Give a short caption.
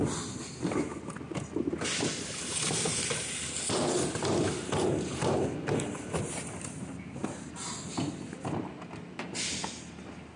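Cardboard cartons and plastic bags of dates being handled on a packing table: irregular thumps, knocks and rustling, heaviest in two stretches.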